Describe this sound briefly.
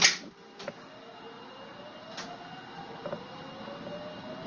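Subway train pulling away, its traction motor whine rising steadily in pitch as it accelerates.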